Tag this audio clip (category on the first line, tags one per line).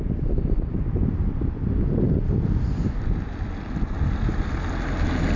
Sound effects > Vehicles
car
traffic